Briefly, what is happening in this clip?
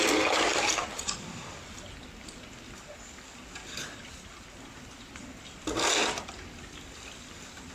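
A long-handled shovel scraping along wet ground while scooping up manure.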